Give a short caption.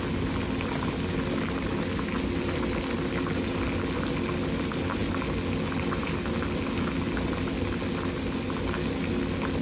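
Pot of snow crab legs boiling in a buttery beer broth on an electric stovetop: a steady bubbling with many small pops.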